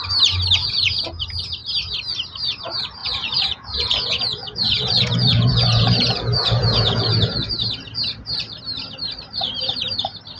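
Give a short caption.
Young chickens peeping: a dense, unbroken chorus of short, high-pitched, falling chirps from several chicks at once.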